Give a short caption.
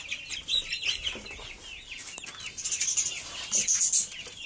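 A group of young chicks peeping continuously, many short falling cheeps overlapping.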